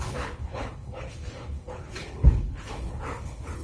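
A pug and a large husky-type dog playing over a plush toy: a run of short dog play noises several times a second, with one heavy thump about two and a half seconds in.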